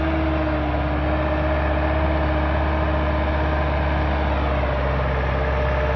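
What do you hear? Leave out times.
Massey Ferguson tractor's diesel engine labouring up a steep slope, its pitch wavering and its sound growing louder as it comes closer.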